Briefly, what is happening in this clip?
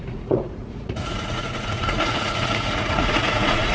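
Bacon, tofu, zucchini and onion sizzling in a frying pan in several stretches, with clinks and scrapes of a utensil against the pan.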